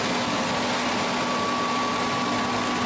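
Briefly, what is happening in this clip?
Hydraulic single-spindle veneer peeling lathe running as it peels face veneer from a turning log: a steady, loud machine noise with a constant low hum and a fainter higher tone.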